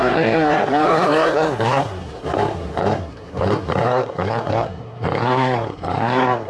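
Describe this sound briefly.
Trophy Trucks and Class 1 desert racers revving hard through dirt turns, engine pitch rising and falling as the throttle is lifted and reapplied.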